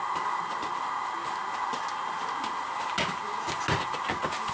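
A soccer ball struck by a foot, a sharp knock about three seconds in and a louder one just before four seconds, over a steady background hiss.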